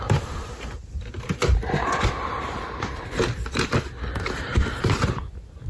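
VHS tape cases handled and turned over on a bed: scattered light clicks and knocks of the cases, with soft rustling.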